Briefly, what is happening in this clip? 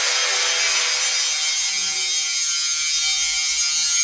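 Grinder working on metal.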